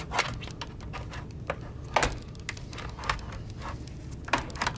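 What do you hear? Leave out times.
Plastic snap clips of a laptop's bottom panel clicking and popping as a plastic guitar-pick pry tool is worked around the panel's edge.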